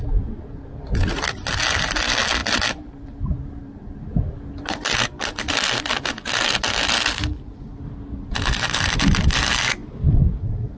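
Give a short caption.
Flux-core wire welder laying spot welds on thin sheet-metal body panel.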